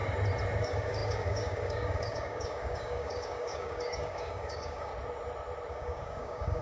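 Electric multiple-unit passenger train running away along the track, its low rumble fading steadily into the distance. A bird chirps repeatedly, short high falling notes, through the first five seconds.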